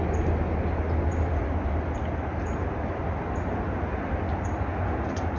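A small bird gives short, high, falling chirps, faint and repeated roughly once a second, over a steady low background rumble.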